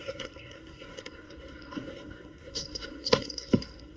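A metal spoon clinking and scraping against a stainless steel bowl while stirring minced pork, with a few sharp clinks in the second half, the loudest about three seconds in. An insect buzzes faintly throughout.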